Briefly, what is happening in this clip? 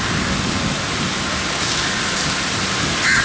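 Steady rushing noise of small waves washing onto a sandy shore, with wind on the microphone.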